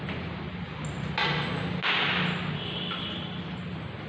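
Two sharp knocks about two-thirds of a second apart, the second louder and ringing briefly in the room, over a low steady hum.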